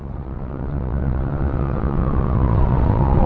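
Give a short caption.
A low rumbling noise fades in from silence and grows steadily louder.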